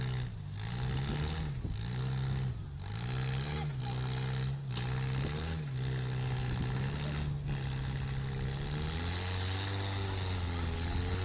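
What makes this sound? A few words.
car engine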